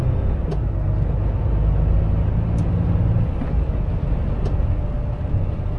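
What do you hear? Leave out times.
Inside the cab of a Volvo FH truck driving on a wet road: steady diesel engine and road noise, the low engine note shifting up and down in level with load. Scattered sharp ticks and taps sound throughout.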